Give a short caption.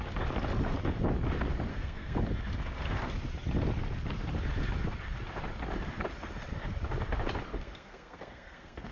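Wind rushing over the camera microphone and knobby mountain bike tyres rolling fast over a dry dirt trail, with the bike rattling and jolting over roots and bumps.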